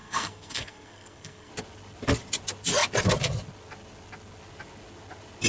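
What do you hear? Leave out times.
Handling noise from the television's circuit board being turned over: scattered sharp clicks and clattering knocks.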